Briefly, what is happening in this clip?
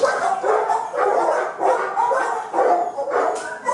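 Many shelter dogs in kennels barking and yipping at once, a loud continuous chorus of overlapping barks. This is the excitement dogs show when walkers arrive.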